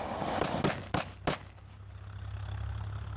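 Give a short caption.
Indian firecrackers packed into a hole in the ground going off: a hiss of burning powder builds.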